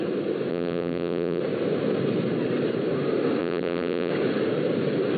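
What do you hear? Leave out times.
Beach ambience.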